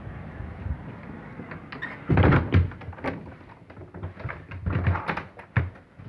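A balcony door being shut, with a loud thud and rattle about two seconds in, followed by scattered knocks and clicks of handling.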